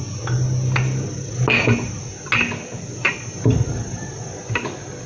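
Light, irregular knocks and taps, about ten in all, as dough is pressed flat by hand and worked with a wooden rolling pin on a silicone baking mat. A steady high-pitched whine runs underneath.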